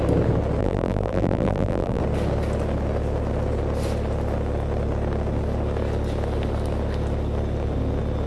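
Steady low rumble with a constant hum, and a few faint clicks scattered through it.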